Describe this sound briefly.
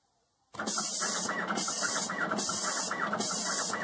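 An IGUS drylin delta robot, driven by an ST Robotics R18 controller, runs a fast pick-and-place cycle.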